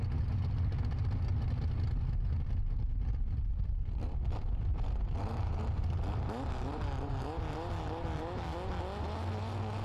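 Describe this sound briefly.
Engines of a lifted Ford pickup mud truck and a sand rail idling and revving at a drag-race start line.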